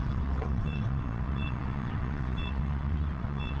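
Steady low rumble at a fuel pump, with a single clunk about half a second in as the fuel nozzle is lifted from its holder. Faint short high beeps repeat about once a second.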